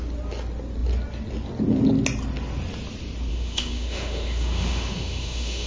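Chewing, then the wet squelch of fingers mashing and mixing water-soaked rice (panta bhaat) in a bowl, with a few sharp clicks.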